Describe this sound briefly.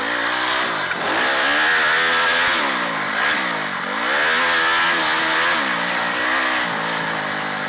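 Honda CRF250R's single-cylinder four-stroke motocross engine under hard riding, revving up and down repeatedly as the throttle is worked.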